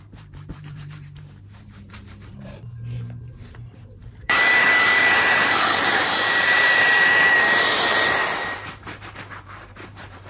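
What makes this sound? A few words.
electric blower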